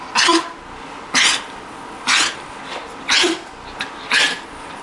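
Short, sharp snorts from a dog, five of them about a second apart.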